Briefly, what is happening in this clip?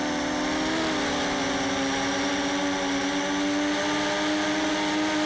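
ZMR250 racing quadcopter's brushless motors and propellers whining as it flies, heard up close from the onboard camera.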